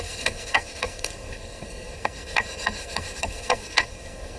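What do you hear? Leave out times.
A Delta Whiskey Farnhawk knife's 80CrV2 steel blade chopping down into an upright green stick held on a wooden stump, each stroke a sharp crack as it bites in and splits off a chip.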